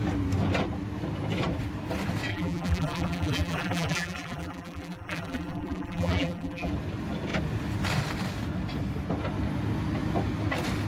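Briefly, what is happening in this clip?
A Komatsu tracked excavator's diesel engine runs steadily while its bucket breaks up a wrecked wooden boat hull of marine ply and hardwood, with repeated cracks and crunches of splintering timber throughout.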